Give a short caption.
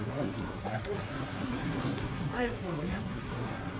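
Steady wind rumbling on the microphone.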